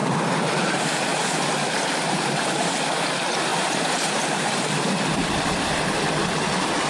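Shallow river riffle: water running and rippling over stones in a steady rush.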